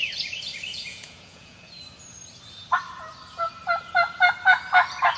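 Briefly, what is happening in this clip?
Turkey yelping.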